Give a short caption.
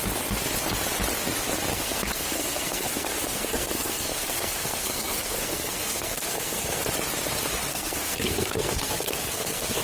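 Steady rain pattering on wet ground, with many small drop ticks.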